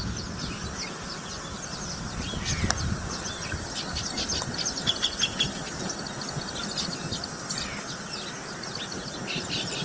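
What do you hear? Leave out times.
Baya weavers chattering, with many quick high chirps overlapping.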